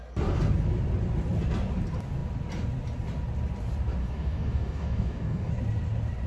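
Steady rumble of a city bus riding along, heard from inside the cabin, starting about half a second in.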